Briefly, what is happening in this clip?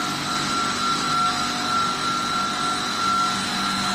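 Industrial machinery of a PVC anti-slip mat extrusion line, the extruder's electric drive motors and gearbox, running with a steady hum and a high-pitched whine on top.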